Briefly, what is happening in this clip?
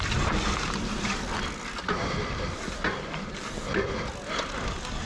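Mountain bike riding fast down a dirt trail: a steady rush of tyres rolling and scrubbing on packed dirt through berms and over bumps, broken by frequent sharp knocks and rattles from the bike as it hits the rough ground.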